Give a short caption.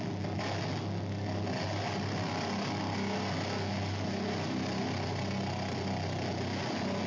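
Harsh noise from contact-amplified pocket calculators pressed into spinning electric fans: a loud, steady electric drone with a low hum under dense grinding hiss.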